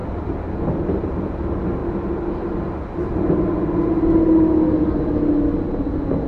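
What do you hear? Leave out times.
Rubber-tyred automated Wenhu line metro train running, its motor tones sagging slightly in pitch as it slows toward the next station.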